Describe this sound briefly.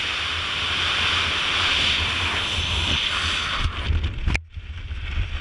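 Loud, steady wind rush over a wingsuit flyer's helmet-mounted action camera in fast freefall flight.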